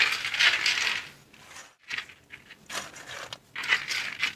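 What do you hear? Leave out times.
Soaked, drained mung beans being scattered and spread by hand over a stainless steel plate: several short spells of rustling, with light clicks as the beans drop and slide on the metal.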